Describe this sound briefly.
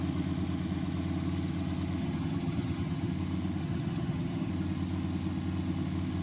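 320 cubic-inch Buick straight-eight engine of a land-speed lakester idling steadily.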